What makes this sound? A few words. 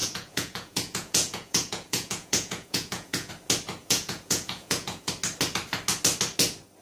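fist punches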